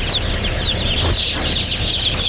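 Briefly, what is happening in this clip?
A crowd of young broiler chicks peeping all at once: a dense, steady chorus of high, falling peeps. A few dull thumps are scattered through it.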